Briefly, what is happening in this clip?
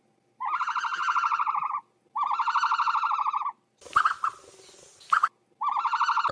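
An animal calling.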